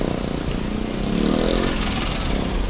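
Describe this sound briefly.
Car driving in town traffic, heard from inside the cabin: a steady low engine and road rumble.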